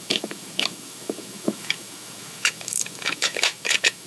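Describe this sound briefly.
A small plastic Anpanman toy washing machine being handled.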